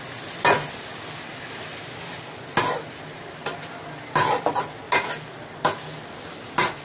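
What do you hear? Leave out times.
Metal spatula stirring onions, tomatoes and herbs frying in oil in a metal kadai.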